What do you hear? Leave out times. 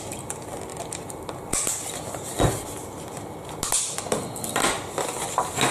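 Plastic packaging and card being handled and opened with a small hand tool: a series of separate sharp clicks and snips, some in quick pairs, with light rustling between them.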